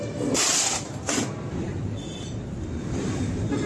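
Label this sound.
copper sheet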